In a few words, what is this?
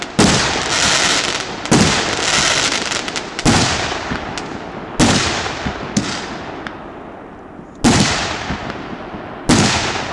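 fireworks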